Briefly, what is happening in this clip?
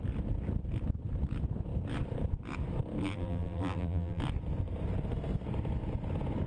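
85cc two-stroke motocross bike ridden slowly at low revs, heard from the rider's helmet with heavy wind rumble on the microphone.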